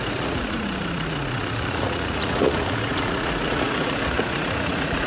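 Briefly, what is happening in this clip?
Land Rover Discovery II engine running at low speed as the vehicle crawls over rocky ground.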